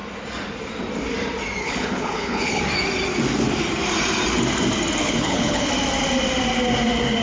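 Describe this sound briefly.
Nagoya Municipal Subway 5050-series electric train, refitted with a Mitsubishi VVVF inverter believed to be hybrid SiC, pulling in and slowing. The motor and inverter whine falls steadily in pitch over the rumble of the wheels on the rails, growing louder as the cars come alongside.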